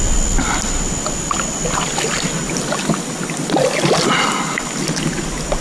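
Small movements of a kayak on calm water: light water sounds from the paddle and hull, with scattered small clicks and knocks of the paddle and gear against the hull.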